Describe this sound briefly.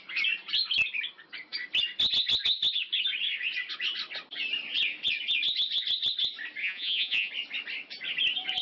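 Caged red-whiskered bulbuls singing and chattering in a rapid, almost unbroken stream of high notes.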